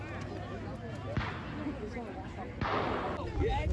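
Two black-powder blank shots from the reenactment battle, about a second and a half apart, each a sharp crack with a short echo, the second louder. Spectators' chatter runs underneath.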